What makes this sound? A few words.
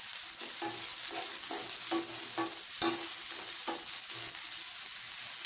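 frying onion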